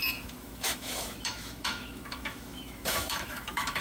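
Scattered metallic clicks and ticks of a wrench working the 21 mm bolt that holds the lower control arm to the frame, a cluster of clicks about three seconds in.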